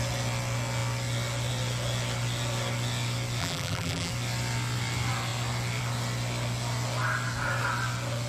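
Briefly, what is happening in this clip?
Cordless electric pet clippers running steadily with a low hum while shaving matted fur off a cat, with a few short higher sounds over the hum.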